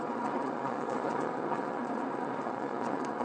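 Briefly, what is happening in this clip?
RIDGID 535 power pipe-threading machine running steadily, turning ribbed rebar while its die head cuts threads on it. The sound is an even hum with faint ticking over it.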